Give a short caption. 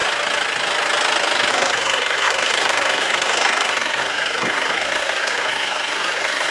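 Jeep driving along a rough dirt track, its engine running under a steady rush of road and wind noise heard from the open side window, with a few faint knocks from bumps.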